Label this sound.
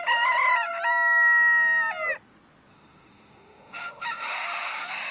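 rooster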